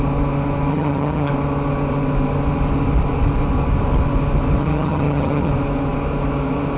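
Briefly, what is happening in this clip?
Air compressor running steadily, its electric motor and cooling fan giving an even, loud hum with a strong low tone.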